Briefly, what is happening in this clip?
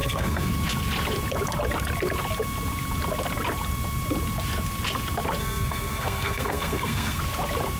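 Low rumble of wind and water around a small fishing boat, with scattered clicks and taps from a spinning rod and reel as a swimbait is ripped and reeled in. A steady, faint, high whine sits underneath.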